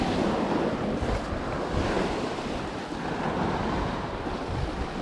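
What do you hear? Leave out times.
Sea surf breaking and washing over shoreline rocks in a steady rush that swells and eases, with wind buffeting the microphone.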